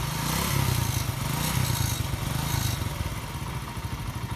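Freshly rebuilt single-cylinder four-stroke engine of a 70cc Unique CD 70-type motorcycle, running and revved by hand on the throttle. The revs rise and fall back about three times over a steady engine beat.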